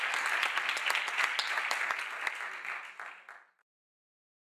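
Audience applauding, the clapping fading out and ending a little under four seconds in.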